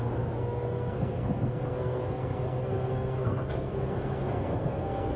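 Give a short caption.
Tobu 8000 series electric commuter train heard from aboard its MoHa 8850 motor car: steady running rumble with a motor whine that slowly rises in pitch as the train gathers speed.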